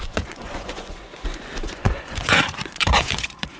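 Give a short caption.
Cat's claw nail puller scraping and prying under asphalt roof shingles to work out old roofing nails: a run of sharp clicks and taps.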